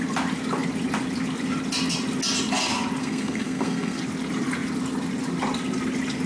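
Wort running through a vinyl siphon tube from the brew kettle's valve into a glass carboy, trickling and splashing into a head of sanitizer foam. A few brief louder noises come about two to three seconds in, as the tube is moved in the carboy's neck.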